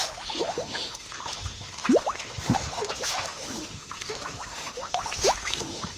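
Nile tilapia feeding at the pond surface on floating pellets: a scatter of small irregular splashes and pops in the water.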